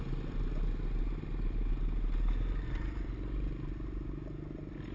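Small single-cylinder pit bike engine idling close by, a steady low pulsing sound.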